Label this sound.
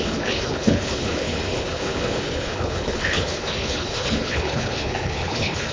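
water tap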